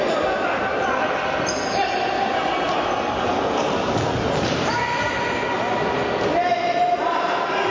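Indoor futsal match: the ball being kicked and bouncing on the sports-hall floor, with players calling out, all echoing in the large hall.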